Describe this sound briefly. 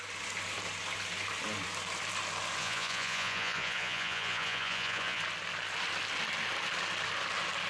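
Raw chicken thigh pieces sizzling in smoking-hot oil in a pot, a loud steady hiss as the meat starts to sear.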